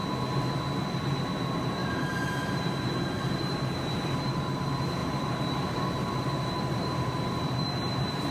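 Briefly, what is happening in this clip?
Snack pellet production line machinery running: a steady mechanical din with a strong low hum and thin, steady high-pitched whines over it.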